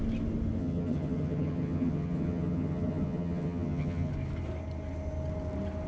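An engine running with a steady low rumble and a high whine; its note climbs right at the start, holds, then drops away about four seconds in.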